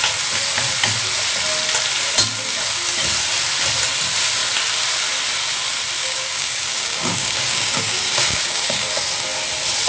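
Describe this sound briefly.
Pork ribs sizzling steadily as they fry in a hot pan, while a metal spatula stirs and turns them, scraping and clinking sharply against the pan now and then.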